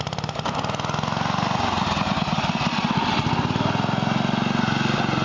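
Dynamark riding lawn tractor's engine running steadily as the tractor is driven across grass, with a rapid, even firing beat.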